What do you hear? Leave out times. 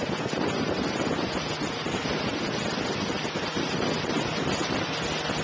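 Motorboat running at speed: a steady low engine hum under wind buffeting the microphone and the rush of the churning wake.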